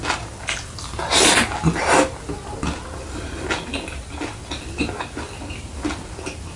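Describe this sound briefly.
Close-miked eating: wet chewing and lip smacking on a mouthful of spicy tambusu and rice.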